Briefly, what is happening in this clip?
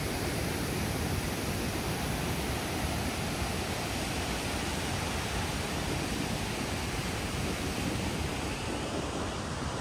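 The Möll river rushing through white-water rapids between rock slabs, a steady unbroken noise of churning water.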